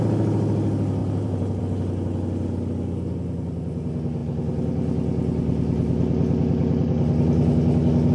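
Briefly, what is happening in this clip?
2015 Ford Mustang GT's 5.0-litre V8 cold-starting through an MBRP Street cat-back exhaust with the catalytic converters deleted.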